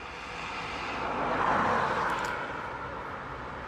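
A vehicle passing by: a rushing noise that swells to a peak about halfway through and then fades away.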